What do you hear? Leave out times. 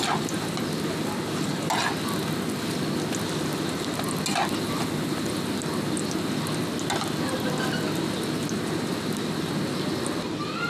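Parathas frying in oil on a flat griddle, sizzling steadily.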